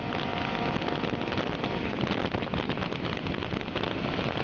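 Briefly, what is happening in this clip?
Wind rushing over the microphone of a Suzuki GSX-R 600 riding at road speed.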